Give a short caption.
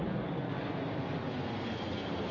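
Four-engine Airbus A340 jet climbing out after takeoff: a steady, loud jet engine roar with a deep rumble.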